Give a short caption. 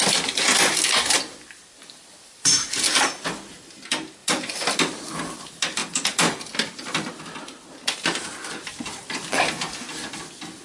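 Irregular clicking, rattling and rustling of cables, plastic connectors and tools being handled inside a steel desktop computer case.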